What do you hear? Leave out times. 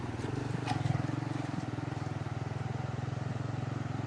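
Motorcycle engine running steadily while riding.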